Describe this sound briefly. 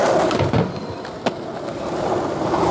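Skateboard wheels rolling steadily on a paved street.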